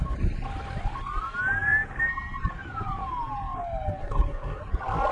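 Emergency-vehicle siren sounding a slow wail, its pitch climbing, holding briefly at the top, then sliding down over a few seconds, with a faint steady tone beneath. A louder rough noise builds near the end.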